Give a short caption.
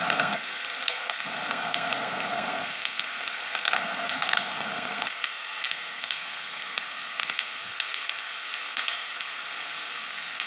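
Wood fire of split kindling and twigs crackling, with many sharp snaps and pops.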